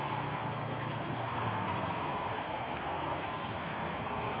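Flash-flood water rushing across a desert road, a steady rushing noise with a low hum underneath that fades about one and a half seconds in.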